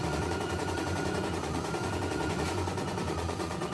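CNY E900 computerised embroidery machine stitching a design, its needle clattering in a rapid, steady rhythm over a motor whine that dips briefly at the very end.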